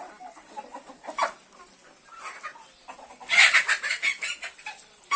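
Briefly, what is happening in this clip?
A flock of Kadaknath chickens clucking as they feed, with short pecking clicks throughout.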